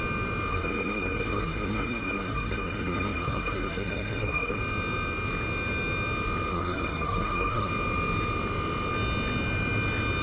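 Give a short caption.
A CNC mill spindle running a carbide reamer through 4140 alloy steel, with high-pressure through-tool coolant spraying. It makes a steady whine of several held tones over a constant hiss of coolant.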